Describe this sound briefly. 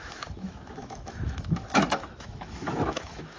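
Manual soft top of a BMW E30 convertible being folded back: the folding frame and the hinged top-compartment lid click and rattle.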